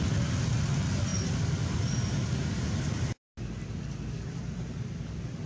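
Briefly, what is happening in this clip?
Steady outdoor background noise: a low rumble and hiss like wind on the microphone or distant traffic, with a few faint short high chirps.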